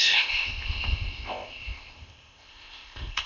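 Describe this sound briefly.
Handling noise from hands fitting a small toy-car wheel onto a thin steel axle rod.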